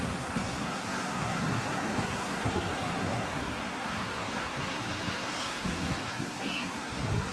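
Ocean surf washing steadily on a beach, with wind buffeting the microphone in irregular low gusts.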